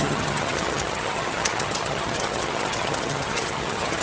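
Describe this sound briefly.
Steady gentle rain falling, an even hiss with scattered faint sharp ticks.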